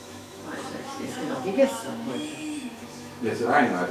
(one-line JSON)
{"title": "die schänke - die schänke, essen-frohnhausen", "date": "2010-05-10 23:20:00", "description": "die schänke, essen-frohnhausen", "latitude": "51.45", "longitude": "6.97", "altitude": "97", "timezone": "Europe/Berlin"}